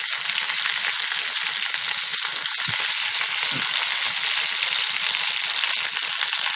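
Nopales (cactus paddles) sizzling on a hot ridged grill pan as more olive oil is poured onto it: a steady crackling hiss as the paddles' slimy moisture cooks off and evaporates.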